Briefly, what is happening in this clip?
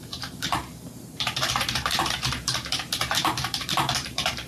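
Typing on a computer keyboard.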